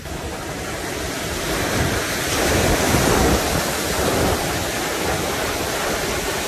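Ocean surf breaking and washing up a sandy beach, swelling louder a few seconds in, with wind buffeting the microphone.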